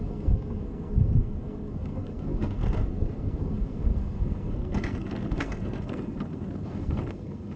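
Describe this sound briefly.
Electric mobility scooter rolling along, its motor giving a steady low hum.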